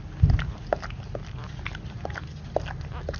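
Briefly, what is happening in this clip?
Newborn puppies nursing against their mother dog.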